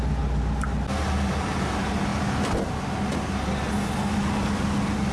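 Chevrolet Impala convertible driving with its top down: a steady engine hum under wind and road noise. The deepest rumble drops away about half a second in.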